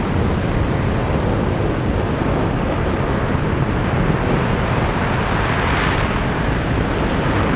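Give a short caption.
RS-25 liquid-hydrogen/liquid-oxygen rocket engine firing steadily at full power during a long-duration hot-fire test: a continuous loud rushing noise.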